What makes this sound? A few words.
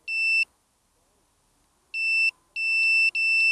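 drone buzzer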